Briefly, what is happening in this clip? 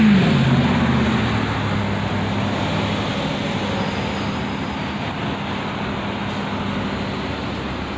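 Steady road traffic noise from passing cars.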